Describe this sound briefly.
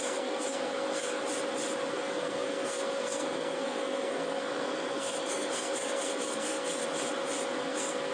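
Aerosol spray-paint can hissing in clusters of short, rapid bursts as a final colour coat goes on. Under it runs the steady whir and hum of a hobby spray booth's exhaust fan.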